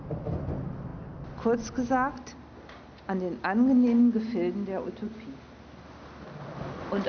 Ellerholzbrücken - Gegenort
Agentin 006, Agentur für Identität; Erster Versuch.
Hamburg, Germany, October 2009